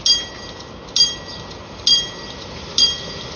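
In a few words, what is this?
high-speed train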